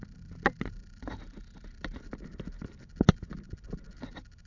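Scattered light clicks and knocks, one sharper knock about three seconds in, over a faint low hum.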